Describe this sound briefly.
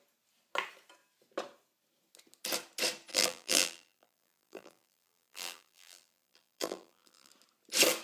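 Cordless drill boring pilot holes into a steel drawer slide, run in a dozen or so short pulses of the trigger with brief pauses between.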